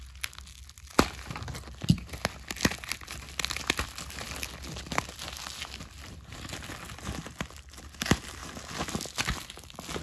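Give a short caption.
Packaging crinkling and rustling as it is handled, with scattered sharp clicks and knocks throughout.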